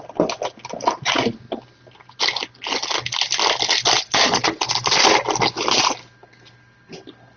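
A sharp knock, then a foil trading-card pack wrapper crinkling and crackling as it is handled and torn open. It is busiest and loudest over the last few seconds before it stops.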